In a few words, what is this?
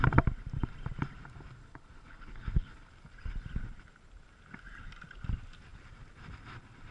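boat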